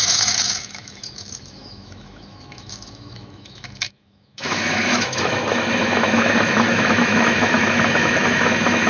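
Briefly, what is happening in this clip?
A meat grinder crushing small topping jars.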